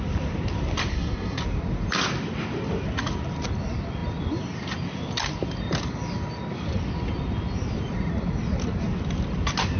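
Sharp, isolated clacks over a steady low background: honour guards' boot heels and rifles striking the floor during a changing-of-the-guard drill. There are about six irregular clacks, and the one about two seconds in is much louder than the others.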